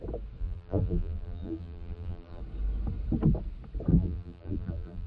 Šlavantai, Lithuania - A boat swaying in the water
Dual contact microphone recording of a wooden boat being gently swayed by the water. Some environment sounds - wind, birds chirping - also come through a bit in the recording, resonating through the boat surface.